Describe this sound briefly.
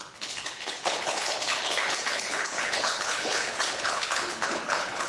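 Audience applauding.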